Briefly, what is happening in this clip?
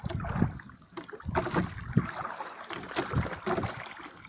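Water slapping and lapping against the hull of a small wooden outrigger boat, in irregular surges, with scattered knocks.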